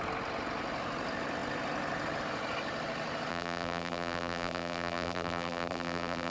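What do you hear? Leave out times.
JCB Model 4 backhoe loader's diesel engine running while the backhoe arm digs, with short whining glides from the hydraulics as the controls are worked.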